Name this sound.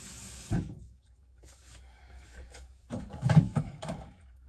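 water tap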